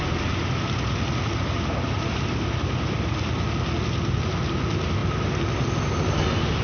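Steady engine drone under a constant rushing hiss, as of a motor boat underway.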